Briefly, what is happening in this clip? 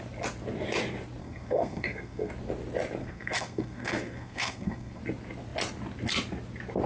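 Close-up eating sounds of a person biting into and chewing Goobne chicken: many short, sharp bites and chewing clicks at an irregular pace.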